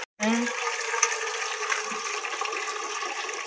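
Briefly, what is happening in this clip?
Water running from a tank tap.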